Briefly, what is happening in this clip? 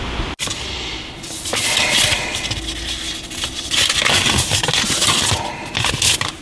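Handling sounds inside a car: paper being unfolded and rustled, and a bunch of keys jangling. These come as clusters of short clicks and rustles with quieter gaps between them.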